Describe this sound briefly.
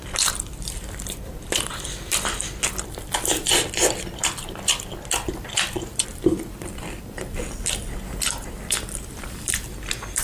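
Close-miked eating: crisp bites and crunchy chewing of crispy fried chicken and cheese-topped toast.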